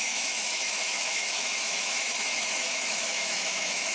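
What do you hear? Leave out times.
Sawmill band saw running, a loud, steady hiss that holds without a break.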